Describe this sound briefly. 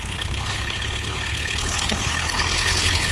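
Farm tractor engine running steadily as it pulls a disc plough.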